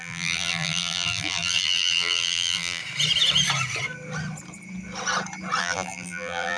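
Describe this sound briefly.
Scale RC crawler trucks' small electric motors and gearboxes whining and squealing in uneven spurts as they crawl over logs.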